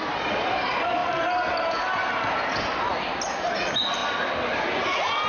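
Live basketball game sound in a gym: a ball bouncing on the hardwood court amid the overlapping chatter and shouts of crowd and players, echoing in the hall.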